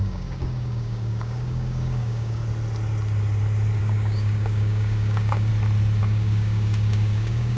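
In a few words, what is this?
car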